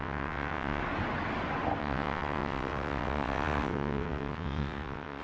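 City street traffic noise: a steady rush of passing cars that swells in the middle and eases off near the end.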